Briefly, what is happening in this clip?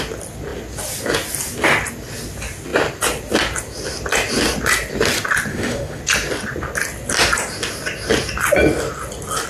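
Chewing and biting into fried Sri Lankan prawn vadai (isso wade) with onion and sauce, with irregular sharp crunches of the fried batter between softer mouth sounds.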